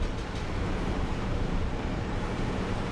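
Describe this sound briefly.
City bus driving, heard from inside the cabin near the driver: a steady low engine drone that rises and falls, over a constant rush of road and tyre noise, with scattered light rattles and clicks.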